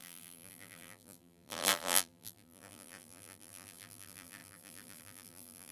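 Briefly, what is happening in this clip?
Pastel pencil scratching faintly on Pastelmat pastel paper in many quick, short strokes as colour is laid down.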